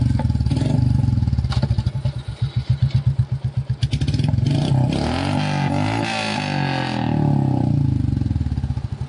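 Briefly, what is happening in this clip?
Royal Enfield Classic 350's single-cylinder engine, fitted with an aftermarket short silencer, starting and running with a loud thumping exhaust beat.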